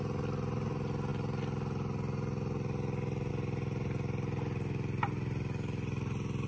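Small engine of a water pump running steadily at a constant speed. A brief high chirp sounds about four and a half seconds in.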